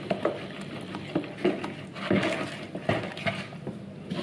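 Metal spoon stirring a thin, liquid yeast-dough mixture in a plastic bowl, with irregular light clicks and scrapes of the spoon against the bowl as melted butter is mixed in.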